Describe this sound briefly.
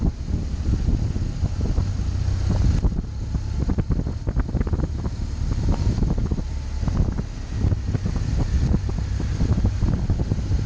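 Wind buffeting a motorcycle-mounted microphone over the steady low running of the motorcycle's engine as it rides through traffic.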